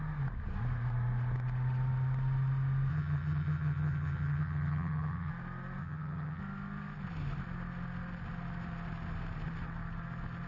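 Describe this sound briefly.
Motorcycle engine running at road speed, heard from a camera on its fairing.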